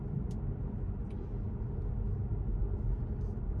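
Steady road and tyre rumble inside a Tesla's cabin while it cruises at about 42 mph. There is no engine note, only an even low rumble.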